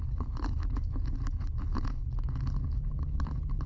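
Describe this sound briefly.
Chevrolet Colorado ZR2 pickup driving steadily on a gravel dirt road, heard from inside the cab: a constant low road and engine rumble with many small clicks and rattles.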